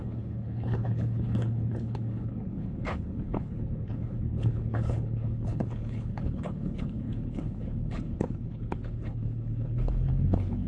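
Irregular light knocks and scuffs: a small foam ball played with soft children's rackets against a fronton wall, and shoes scuffing on asphalt. Under them runs a steady low hum that stops near the end.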